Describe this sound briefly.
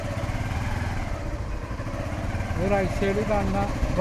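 Motorcycle engine running steadily with a low rumble.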